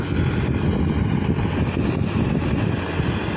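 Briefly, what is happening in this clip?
Sonalika DI-50 RX tractor's diesel engine running steadily as it works through a flooded paddy field, under wind buffeting the microphone.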